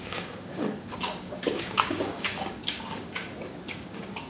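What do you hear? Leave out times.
Close-up eating sounds: irregular chewing and biting with many short, sharp clicks and soft wet smacks, as grilled fish and raw green vegetables are eaten by hand.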